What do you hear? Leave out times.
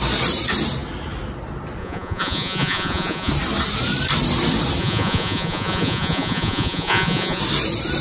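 Slot car with a TFX chassis running laps: a steady high electric-motor whine and hiss, with short rising whines as it speeds up and sharp ticks as it passes.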